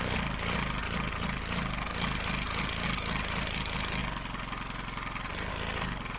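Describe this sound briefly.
3D-printed compressed-air engine with a VTEC-style valvetrain running on about 60 PSI of shop air.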